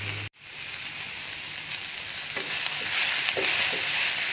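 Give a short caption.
Diced onion, capsicum, carrot and tomato sizzling in oil in a nonstick frying pan while being sautéed, stirred with a wooden spatula that taps and scrapes the pan now and then.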